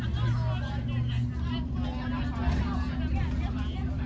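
Bus engine droning low as the bus drives along, heard from inside the cabin, its note shifting about one and a half seconds in. Indistinct passenger chatter runs over it.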